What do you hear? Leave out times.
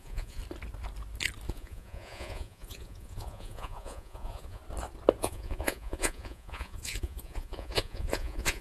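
Close-miked eating: a person chewing and biting a meal of rice and side dishes eaten with the fingers.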